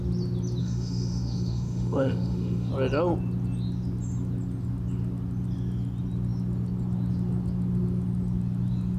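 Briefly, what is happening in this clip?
A steady low hum made of several held pitches, with faint scattered bird chirps.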